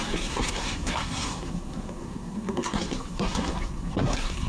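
A small sheepshead splashing at the water's surface as it is reeled in on a spinning rod, followed by a few sharp knocks in the second half as it comes alongside the kayak.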